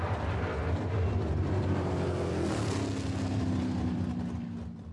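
Two drag-racing muscle cars running hard down the strip. Their engines make a loud, rough sound that drops in pitch about halfway through, then settles to a steadier lower note before cutting off suddenly near the end.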